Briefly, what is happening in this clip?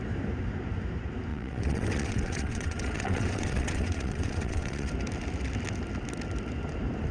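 Toei 5500 series electric train running at speed, heard from inside the car: steady running noise with a few knocks, and rain crackling against the carriage.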